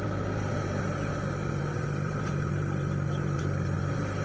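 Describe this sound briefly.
Hitachi mini excavator's diesel engine idling steadily, a constant low hum with no revving.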